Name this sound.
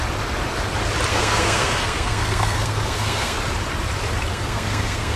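waves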